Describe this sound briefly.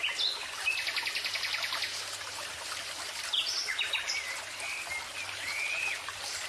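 Birdsong.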